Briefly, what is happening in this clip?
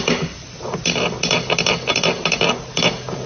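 Scattered knocks and clinks of a chainsaw crankcase and small metal parts being handled and fitted together.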